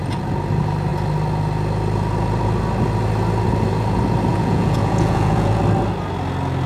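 JCB backhoe loader's diesel engine running with a steady note as the machine pushes soil with its front loader bucket.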